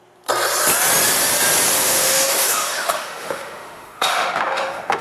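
DeWalt miter saw starting about half a second in and crosscutting an eastern white pine board, then the blade winding down with a falling whine. A sharp knock comes about a second after the saw dies away, and a lighter one near the end.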